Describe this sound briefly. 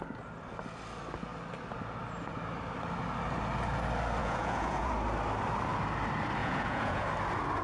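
A car passing on the road.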